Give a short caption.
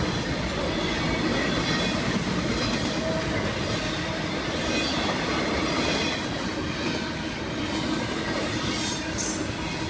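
Double-stack intermodal well cars of a freight train rolling past close by: a steady rumble and clatter of steel wheels on the rails. Thin, wavering wheel squeals rise above it from time to time.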